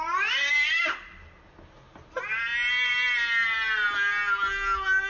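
A tabby-and-white cat meowing up at another cat: first a rising call about a second long, then a long drawn-out yowl of about three seconds that slowly falls in pitch.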